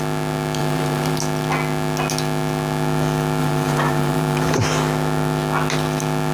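A steady electrical mains hum, several even tones held without change. Over it are a few faint ticks and rustles of copper winding wire being pulled through and pressed into the stator slots, with a louder brushing sound about four and a half seconds in.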